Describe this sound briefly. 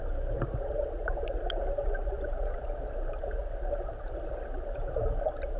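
River current heard underwater.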